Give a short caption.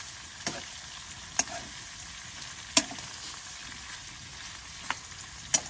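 Food frying in a pan with a steady sizzle.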